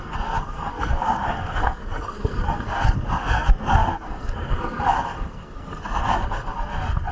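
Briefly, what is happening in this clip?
River water rushing and splashing around a kayak, with low rumble on the action camera's microphone.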